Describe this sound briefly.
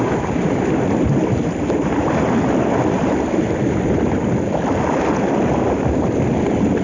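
Small sea waves washing and splashing over shoreline rocks: a steady rushing wash, with some wind.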